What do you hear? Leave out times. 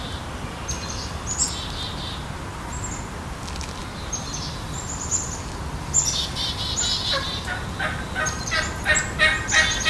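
Wild turkey gobbling.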